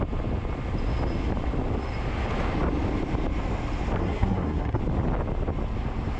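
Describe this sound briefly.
Garbage truck driving: steady engine and road noise, with wind buffeting the microphone.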